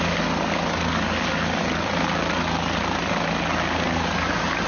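Medical helicopter sitting on the ground with its engine and rotor running, a loud, steady drone that doesn't change.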